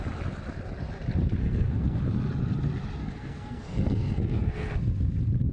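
Wind buffeting the microphone while an electric RC F1 catamaran powerboat runs at speed across the water, its motor and hull adding a higher hiss that cuts off suddenly a little after four and a half seconds in.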